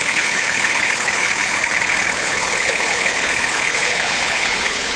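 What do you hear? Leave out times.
Nissan Patrol Y61's RD28T six-cylinder turbo diesel idling steadily.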